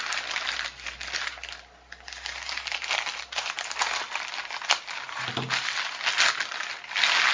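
Plastic postal mailer bag crinkling as it is handled, with short sharp snips of scissors cutting into it in the middle, then louder crinkling near the end as the bag is pulled open.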